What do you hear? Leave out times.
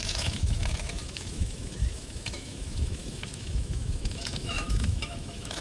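Streaky bacon sizzling in a cast iron frying pan, with metal tongs clicking and scraping against the pan as the strips are turned over.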